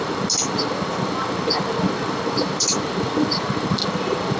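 A computer mouse clicking a few times, sharp single clicks about half a second in, near three seconds and about four seconds in, over faint steady room noise.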